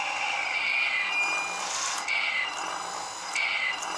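Beier sound module in a Tamiya scale truck playing a running truck engine sound through its small speaker, with two short air-brake hisses.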